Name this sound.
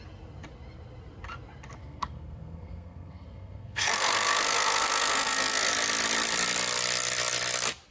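drill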